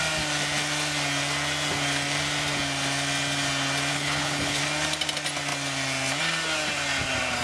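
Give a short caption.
Petrol abrasive cut-off saw grinding through a steel rail.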